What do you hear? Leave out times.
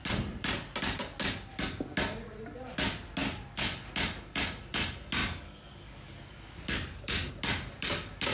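Hand hammer striking red-hot steel at a sword's tang and guard.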